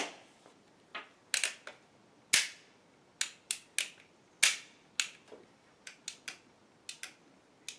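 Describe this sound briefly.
Metal parts of an Umarex Colt SAA CO2 revolver being handled and fitted together.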